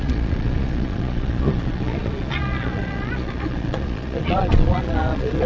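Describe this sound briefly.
Voices talking in short bursts.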